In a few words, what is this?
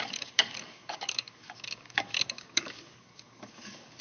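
ratchet wrench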